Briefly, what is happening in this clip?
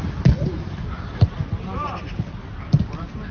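Footballs being kicked during training: a string of sharp, irregularly spaced thuds.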